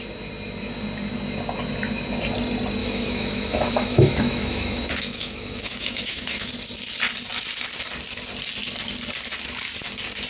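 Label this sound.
candy wrapper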